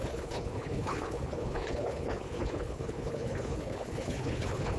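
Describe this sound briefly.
Wind buffeting the microphone on a sailboat under way, with water rushing along the hull and the boat's engine running steadily underneath.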